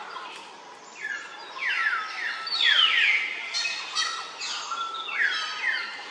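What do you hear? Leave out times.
Birds calling.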